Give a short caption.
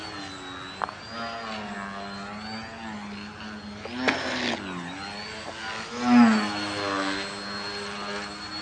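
Electric motor and propeller of a Crack Yak foam aerobatic RC plane, its pitch rising and falling with the throttle, with a thin high motor whine above.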